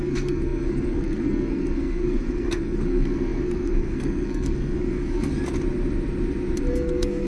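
Airliner cabin noise as the jet taxis on the ground: a steady low rumble of engines and rolling wheels, with scattered light clicks throughout and a faint short tone that comes and goes near the end.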